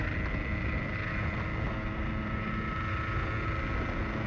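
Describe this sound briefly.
Yamaha RX-King's 135 cc two-stroke single-cylinder engine running under way, heard from the rider's seat with wind noise.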